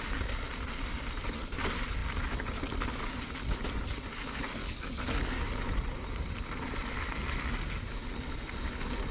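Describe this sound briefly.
Mountain bike descending a rocky dirt trail: tyres rolling over gravel and rocks, with constant clattering from the bike over the bumps. Wind rumbles on the microphone throughout.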